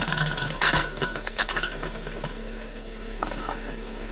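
Steady hiss of a lit single-burner camping gas stove, with a few light metal clicks and clinks as an aluminium pot is set on it and the burner knob is adjusted.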